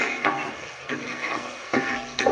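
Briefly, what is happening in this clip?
Onions and garlic sizzling in hot oil in a metal pot.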